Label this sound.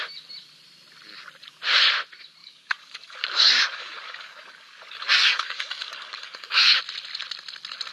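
hippo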